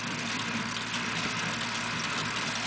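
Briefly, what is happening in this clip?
Steady low hum of a tractor engine idling, under a steady hiss.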